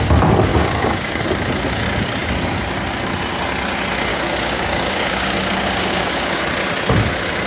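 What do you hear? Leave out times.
Bucher rear-loader garbage truck running its bin lifter and compactor.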